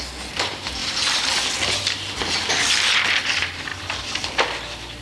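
Paper sheets and glossy photo prints rustling and crinkling as they are handled and slid across a table, densest through the middle few seconds.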